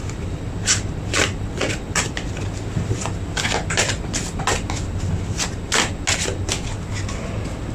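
A deck of tarot cards being shuffled by hand: soft, faint card slaps and riffles at an irregular pace of about one or two a second.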